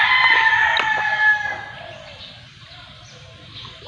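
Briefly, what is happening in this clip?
Rooster crowing: four long crows.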